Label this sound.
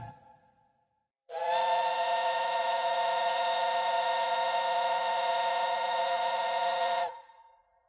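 steam whistle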